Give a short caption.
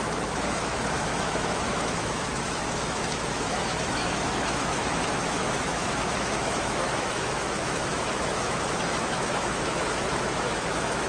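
Shower rain falling steadily on the ground: a dense, even hiss of drops.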